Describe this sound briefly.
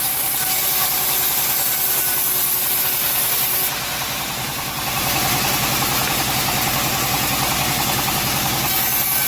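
Homemade bandsaw mill running steadily while its blade rips teak into boards, with a high hiss during the cut.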